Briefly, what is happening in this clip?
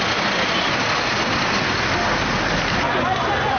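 Street traffic from a convoy of police pickup trucks and other vehicles driving along a town road.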